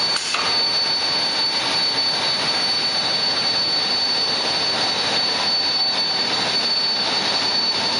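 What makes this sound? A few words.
CNC machine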